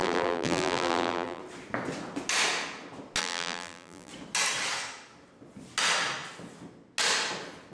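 Swords striking each other in stage combat practice, about seven hard clashes spaced roughly a second apart, each ringing and fading out over most of a second.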